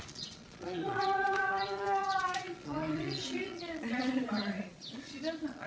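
Voices calling out, first in long, drawn-out tones and then in shorter, choppier calls.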